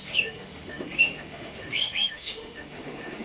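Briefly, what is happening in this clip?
Orange-headed thrush calling.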